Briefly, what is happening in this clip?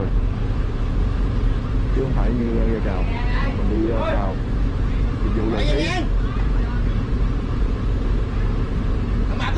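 A fishing boat's diesel engine running at a steady low hum, with men's voices calling out over it now and then.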